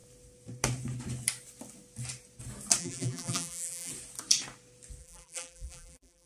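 Handling noises at a wooden desk: a laptop lid being shut, then a series of knocks, scrapes and rustles as things are moved and the person gets up, over a faint steady hum. The sound changes abruptly about six seconds in.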